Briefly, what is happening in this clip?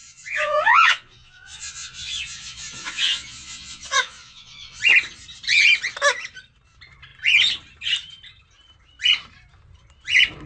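Indian ringneck parakeet giving a run of short squawks and chirps.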